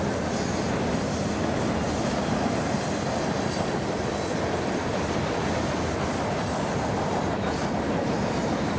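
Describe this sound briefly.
Freight cars of a long mixed freight train rolling past at close range, their steel wheels on the rail making a loud, steady, unbroken noise.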